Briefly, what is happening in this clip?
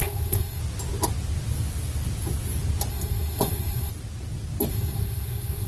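Torque wrench tightening a water pump bolt.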